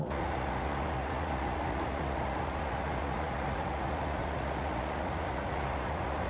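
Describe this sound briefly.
Steady running noise of a JR Shikoku 2000 series diesel railcar, in three spliced takes: the train travelling.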